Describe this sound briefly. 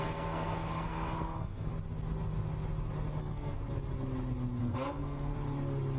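In-car sound of a Spec Miata's four-cylinder engine at racing load.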